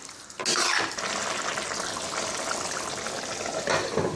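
Chicken curry sizzling in a stainless steel kadai, with a steel ladle scraping and knocking through it about a second in. Just before the end a glass lid is set down on the pan.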